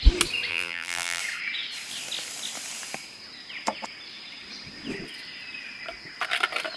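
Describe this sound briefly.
Wire whisk beating eggs and sugar in a plastic bowl.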